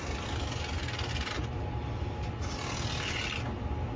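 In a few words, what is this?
polishing paper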